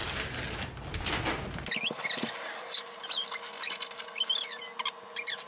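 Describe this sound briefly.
Wrapping paper rustling and crinkling as it is folded around the ends of a large gift box.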